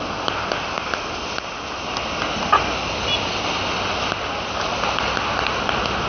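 Heavy rain hissing steadily, with irregular sharp taps close by, roughly two a second.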